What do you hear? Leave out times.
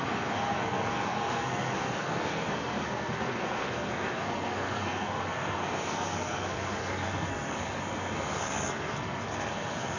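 Passenger train rolling steadily over an old stone arch bridge: a continuous rumble of wheels on rail.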